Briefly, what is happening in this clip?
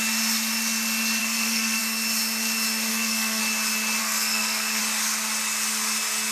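Electric palm sander running steadily with coarse sandpaper against the face of a cast iron brake rotor, a constant motor hum under a grinding hiss: the rotor's rusty, grooved braking surface being dressed smooth by hand.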